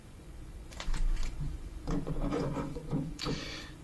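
Hands handling a Lego sticker sheet on a tabletop: a few light clicks about a second in, then soft rubbing and a brief papery rasp near the end.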